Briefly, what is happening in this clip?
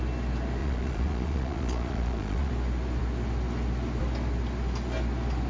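A steady low machine hum runs throughout.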